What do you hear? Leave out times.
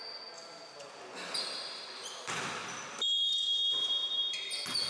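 Basketball dribbled on a hardwood gym floor in a reverberant hall, with high-pitched squeaks.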